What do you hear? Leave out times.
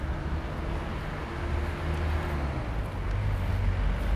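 Wind buffeting the camera's microphone.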